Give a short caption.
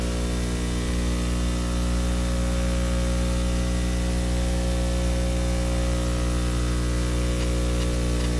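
Steady electrical mains hum with a stack of overtones, over an even hiss.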